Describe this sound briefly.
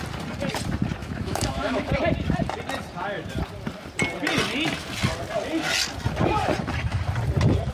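Ball hockey play on a plastic tile court: irregular clacks and knocks of sticks and ball, mixed with players' indistinct shouts.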